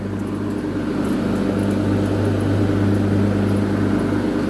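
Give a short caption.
Huskee LT4200 riding mower engine running steadily with the blade deck engaged, a test run after replacing the deck belt.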